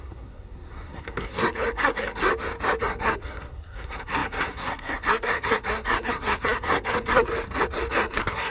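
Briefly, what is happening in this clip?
Hand frame saw cutting across a log with fast, even back-and-forth strokes.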